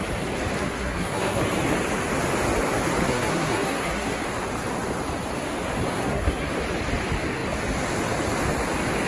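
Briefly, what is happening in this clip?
Small, calm waves breaking and washing up onto a sandy beach.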